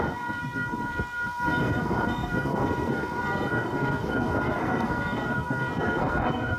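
Level crossing warning bells ringing steadily, mixed with heavy wind buffeting the microphone in gusts.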